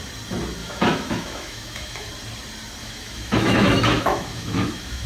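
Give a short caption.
Scattered household knocks and clicks.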